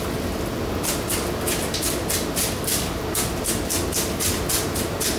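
Seasoning shaker of Maggi All Purpose seasoning being shaken: a faint, quick run of short rattling shakes, about four or five a second, starting about a second in.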